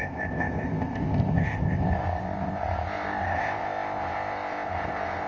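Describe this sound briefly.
Yamaha RX100 two-stroke and Hero Splendor Plus four-stroke single-cylinder motorcycle engines running side by side, throttles blipped up and down over and over.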